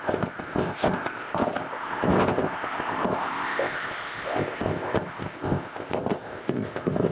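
Plastic interior trim panel of a Honda Odyssey front door being lifted up and off the door: a string of clicks and knocks over scraping and rustling, busiest in the middle.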